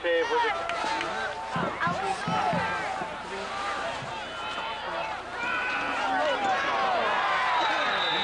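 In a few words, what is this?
crowd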